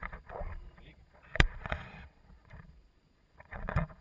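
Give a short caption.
Close, uneven rustling of jackets and harness straps against the camera, broken by a few sharp knocks from handling.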